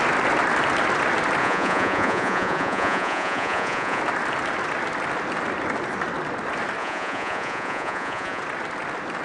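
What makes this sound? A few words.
applause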